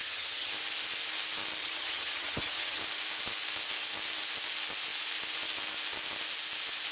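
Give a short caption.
Homemade spark-gap Tesla coil running, a steady loud hissing buzz of its spark discharge.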